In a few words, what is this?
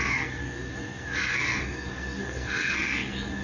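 crow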